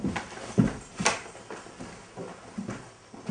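Footsteps of a person walking away across a room: six or seven hard steps about half a second apart, with one sharper click near the middle.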